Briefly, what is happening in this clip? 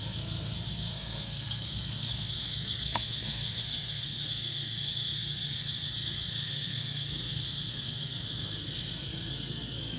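Steady high-pitched chorus of insects buzzing.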